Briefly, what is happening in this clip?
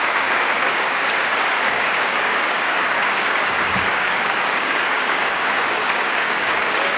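Concert audience applauding steadily, a dense even clapping that neither builds nor fades.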